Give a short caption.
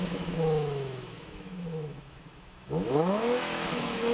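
A 2003 Nissan 350Z's 3.5-litre V6 revved over and over, the revs climbing and falling back.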